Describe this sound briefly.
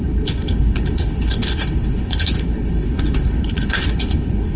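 Typing on a computer keyboard: irregular key clicks.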